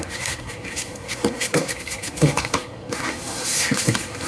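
Paper envelope being handled and opened, a card slid out of it: soft paper rustling with a few light taps and clicks.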